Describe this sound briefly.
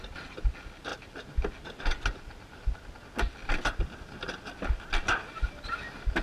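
Summer toboggan sled rolling slowly down its track.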